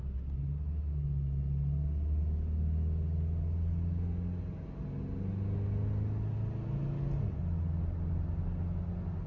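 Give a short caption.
2004 Toyota Tacoma's 2.7-litre four-cylinder engine and road noise heard from inside the cab.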